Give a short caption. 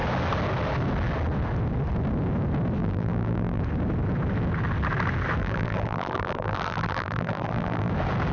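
Freight cars of a mixed manifest train (tank cars, covered hoppers, boxcars) rolling past, a steady rumble and rattle of wheels on rail.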